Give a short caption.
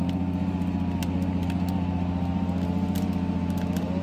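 The outboard engine of a flat-bottomed aluminium motorboat running steadily on the river, a constant drone with a slightly wavering whine above it. A campfire crackles close by with scattered sharp pops.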